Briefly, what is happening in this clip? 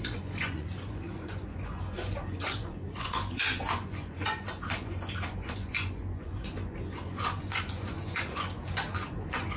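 Close-miked eating sounds: wet slurping of miswa noodle soup off plastic spoons and chewing, with many small irregular clicks and smacks over a low steady hum.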